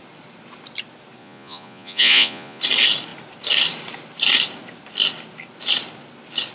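A person chewing a mouthful of crunchy CinnaFuego Toast Crunch cereal squares. There are steady crunches about every three-quarters of a second, starting about one and a half seconds in and growing fainter.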